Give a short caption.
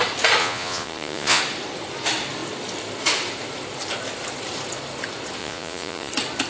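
Kitchen scissors snipping through raw shellfish, a few sharp irregular snips and clicks, over a steady wash of running water.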